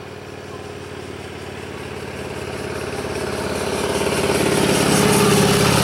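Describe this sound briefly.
A run of vehicle pass-bys at about 25 mph, each swelling and fading.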